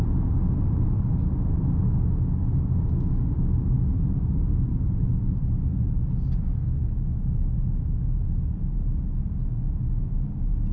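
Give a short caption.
Steady low rumble of tyre, road and engine noise heard inside the cabin of a Hyundai Santa Fe V6 cruising at motorway speed.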